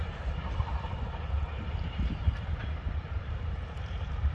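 Train running on the track: a steady low rumble of wheels and carriages with a few faint clicks.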